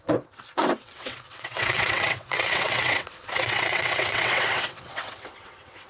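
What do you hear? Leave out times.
Fine steel wool scrubbed over a rusty iron meteorite slice wet with WD-40, taking the rust off.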